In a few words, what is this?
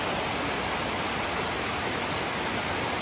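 rushing water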